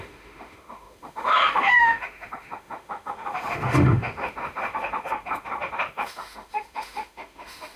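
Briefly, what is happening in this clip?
Chickens clucking steadily.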